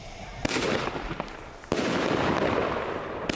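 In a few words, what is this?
firework battery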